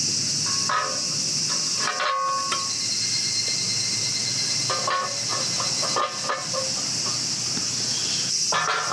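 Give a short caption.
A steady, high-pitched chorus of insects.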